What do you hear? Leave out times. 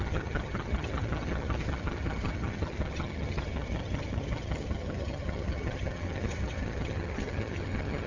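Antique John Deere Wide Tread tractor's two-cylinder engine running steadily under belt load, with a regular beat of exhaust pulses, driving a flat-belt corn sheller.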